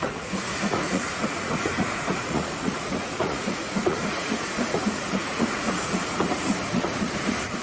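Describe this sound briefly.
Steam locomotive at work ahead, its exhaust chuffing and hissing, mixed with the clatter of carriage wheels over rail joints, heard close from an open carriage window.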